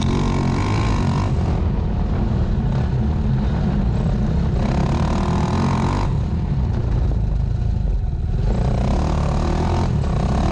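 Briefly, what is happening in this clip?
Enduro motorcycle engine riding a rough trail, the throttle opened and closed again and again.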